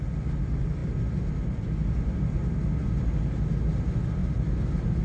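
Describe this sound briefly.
Steady low engine rumble of a vessel under way, with a faint steady whine above it.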